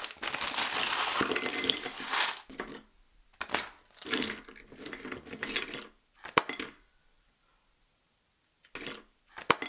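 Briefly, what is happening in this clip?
Cooking in a pan: a utensil scrapes and stirs food in quick strokes.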